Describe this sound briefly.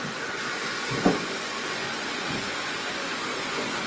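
Scattered small clicks and taps of plastic model tank wagons being handled on the track, over a steady hiss.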